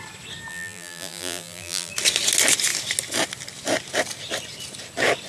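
Thick pomelo rind being sliced against a boti, a fixed curved blade: a series of short cutting and scraping strokes, the loudest cluster about two and a half seconds in, then single cuts spaced roughly every half second.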